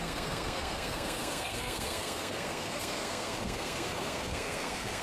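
Sea surf washing in over shallow water on a sandy beach: a steady rush of water.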